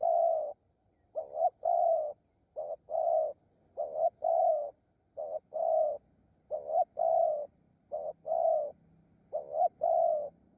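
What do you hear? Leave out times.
Spotted dove cooing over and over: short groups of low coos repeated with brief gaps between phrases.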